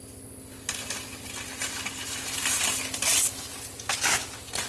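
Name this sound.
leaves rustling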